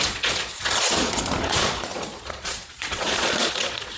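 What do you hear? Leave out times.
Sheet of baking paper rustling and crinkling as it is handled and peeled off a slab of margarine, with many small crackles.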